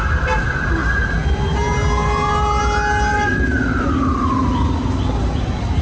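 Emergency vehicle siren wailing: one slow rise and fall over about four seconds, then starting to rise again near the end, over a low rumble of traffic. A brief horn-like tone cuts off right at the start.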